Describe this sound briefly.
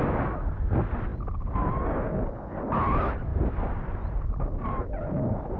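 Wind rushing and buffeting over a high-altitude balloon payload's microphone as it falls under its parachute after the balloon has burst, loud and gusty with a deep rumble and faint wavering whistles now and then.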